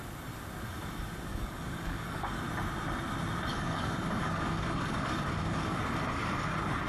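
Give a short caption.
Loaded freight train of open-top wagons rolling past close by, with a steady rumble and wheels clicking over the rail joints.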